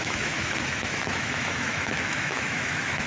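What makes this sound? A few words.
rain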